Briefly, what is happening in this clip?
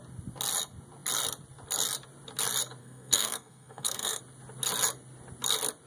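Ratcheting wrench clicking as it tightens a tractor's muffler bolt.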